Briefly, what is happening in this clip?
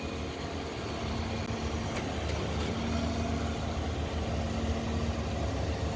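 Engine of a self-propelled squash harvester running close by, with a steady high whine above its hum.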